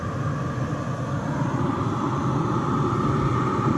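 Steady hiss-and-roar of a knockoff Jetboil butane canister stove heating a pot of water, growing slightly louder as the water nears the boil.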